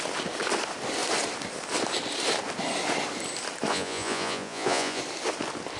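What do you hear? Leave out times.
Footsteps of a person walking on forest ground, a continuous scatter of small crackles and ticks.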